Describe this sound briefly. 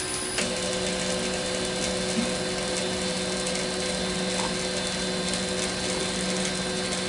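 Stepper motors of a CNC hot-wire foam cutter whining steadily as they drive the X and Y axes to move the wire through foam.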